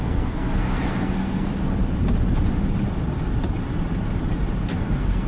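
Car engine and tyre noise heard from inside the cabin while driving, a steady low rumble, with a light knock about two seconds in.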